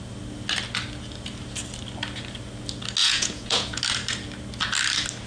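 Adhesive tape runner drawn across foam craft pieces on card stock in about five short raspy strokes in the second half, after two light taps of paper pieces being set down about half a second in.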